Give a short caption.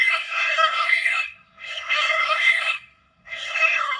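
Indian peafowl calling.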